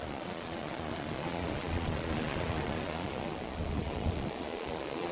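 Sea waves washing onto a sandy shore, a steady rushing hiss, with wind gusting on the microphone as low rumbles about two and four seconds in.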